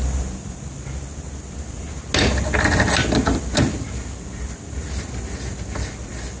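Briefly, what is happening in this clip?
The shaft of a Ford Escort XR3 blower fan motor, spun by hand, turns freely with a faint low rumble in its newly machined bushings. Later come a few sharp clicks and knocks of the metal motor parts being handled and fitted together.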